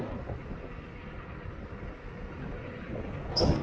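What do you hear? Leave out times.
Wind rushing over the camera microphone and tyre rumble from a Delfast Top 2.0 e-bike rolling along a paved road.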